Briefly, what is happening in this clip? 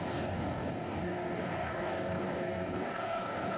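Kubota DC-93 rice combine harvester running under load, its diesel engine, threshing gear and crawler tracks making a steady mechanical din as it works through sticky paddy mud.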